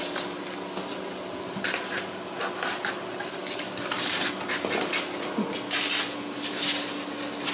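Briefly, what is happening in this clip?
Kittens playing: scattered light clicks, scratches and knocks as small paws and claws strike a cardboard cat house and a tile floor, over a steady low hum.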